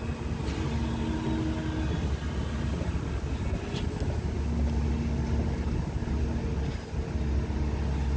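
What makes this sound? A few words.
rumble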